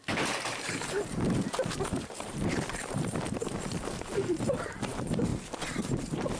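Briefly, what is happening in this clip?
Camcorder handling noise.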